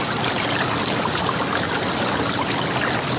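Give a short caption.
Low, steady hiss of room tone with a faint continuous high-pitched whine and a fainter low hum; no distinct sounds stand out.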